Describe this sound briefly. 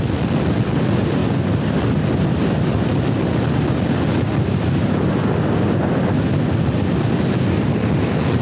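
Motorcycle at riding speed: a steady rush of wind over the microphone mixed with engine and road noise, unchanging throughout.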